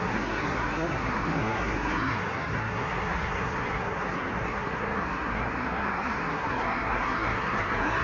Urbanstraße, Berlin, Deutschland - Soundwalk Urbanstrasse
Soundwalk: Along Urbanstrasse until Graefestrasse
Friday afternoon, sunny (0° - 3° degree)
Entlang der Urbanstrasse bis Graefestrasse
Freitag Nachmittag, sonnig (0° - 3° Grad)
Recorder / Aufnahmegerät: Zoom H2n
Mikrophones: Soundman OKM II Klassik solo